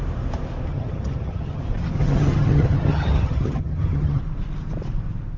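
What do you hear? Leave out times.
Steady low rumble of street traffic through a car's open rear door while passengers climb into the back seat.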